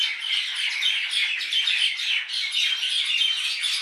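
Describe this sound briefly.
Many birds chattering and squawking at once in a dense, continuous din.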